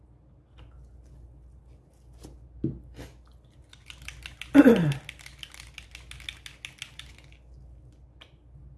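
Gloved hands handling something crinkly. A few clicks come first, then a crackling rustle lasting about four seconds, with a short falling squeak at its loudest point near the middle.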